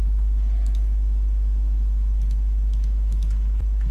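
A few scattered computer mouse and keyboard clicks as someone works at a computer, over a steady low hum.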